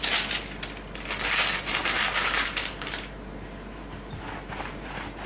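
Hands working bread dough for bagels on a wooden tabletop: a run of quick soft slaps, rubs and scrapes, busiest from about one and a half to three seconds in, then quieter rubbing as the dough is rolled into a log.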